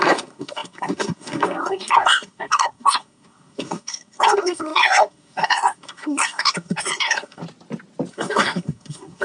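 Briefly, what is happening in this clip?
A person's voice in short, broken phrases, with many pauses.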